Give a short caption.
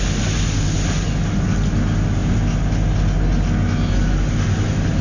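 Lobster boat's engine running steadily under way, with water rushing along the hull.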